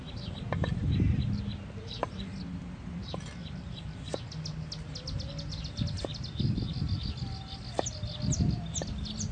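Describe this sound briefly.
Cleaver chopping on a round wooden chopping board in short, sharp knocks at an uneven pace.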